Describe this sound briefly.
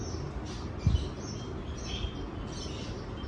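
Alexandrine parakeets chirping: many short, high chirps scattered throughout, with occasional low thumps.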